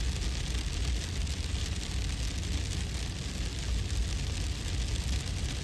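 Steady wind and hail ambience: a deep, slightly buffeting wind rumble under an even, fine hiss of hail pattering.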